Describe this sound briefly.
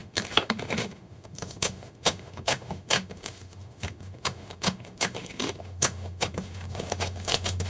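Hands kneading and pressing slime, giving dense, rapid clicking and crackling from popping air pockets.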